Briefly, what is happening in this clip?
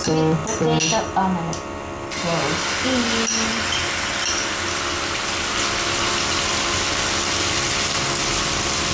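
Beaten egg with sweet potato leaves poured into a hot oiled pan and sizzling.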